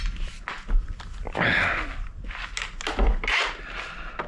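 Footsteps scuffing across a dirt floor, with scattered knocks and clatter from handling a cordless impact wrench.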